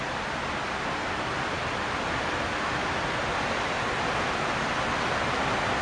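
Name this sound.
heat gun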